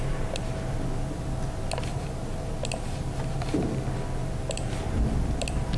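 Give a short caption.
Laptop keyboard typing: soft, irregular key clicks over faint room tone.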